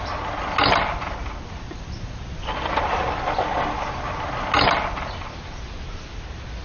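Wooden railway level-crossing gates being swung across by hand, each swing rattling and ending in a loud bang as the gate strikes its post. This happens twice: about a second in and again just under five seconds in.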